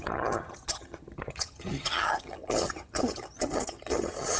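Close-miked eating: wet chewing of soft, sauce-covered food, with repeated mouth clicks and smacks.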